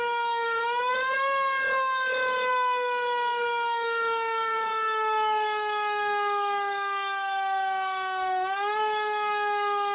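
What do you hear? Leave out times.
Federal Signal Q1B electromechanical siren winding up into a wail and swinging up and down in pitch a few times.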